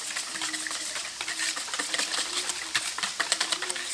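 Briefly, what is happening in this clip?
Wire whisk beating a thin liquid sauce in a plastic mixing bowl.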